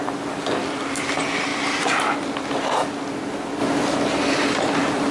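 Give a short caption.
Stiff card pages of a pop-up insect book being handled and turned: soft rustling with scattered light taps.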